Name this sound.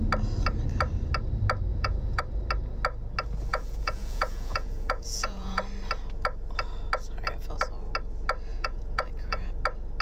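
turn signal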